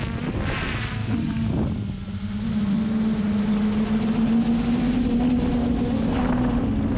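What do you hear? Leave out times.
Quadcopter drone's propellers and motors whirring steadily as heard from its onboard camera, a single hum whose pitch dips and rises slightly as the drone manoeuvres, with a few brief rushes of noise.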